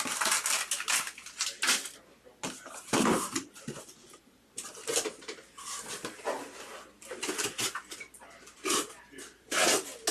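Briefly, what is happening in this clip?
A cardboard shipping case being handled and opened and shrink-wrapped card boxes set out on a table: irregular rustles, scrapes and light taps.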